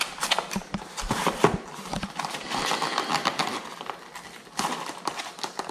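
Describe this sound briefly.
Small cardboard box being handled and opened by hand.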